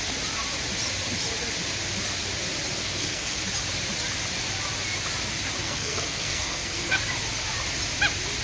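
Waterfowl honking in a bird enclosure over a steady background noise, with two short, louder calls about a second apart near the end.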